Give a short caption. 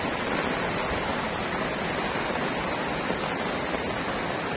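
Steady rush of muddy floodwater pouring across a road in heavy monsoon rain: an even, unbroken roar of water with no let-up.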